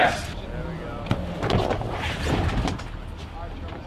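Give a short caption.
Men's voices shouting in short bursts with pauses, at a distance and too far off to make out. Later a steady, even rushing noise takes over.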